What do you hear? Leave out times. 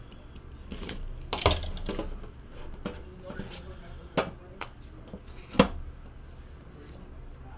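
Cardboard card box being handled and opened: irregular rubbing, knocks and clicks of packaging on the table.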